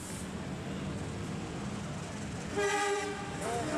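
Approaching passenger train's locomotive horn sounding a blast about three seconds in, then starting again right at the end, over a steady low rumble.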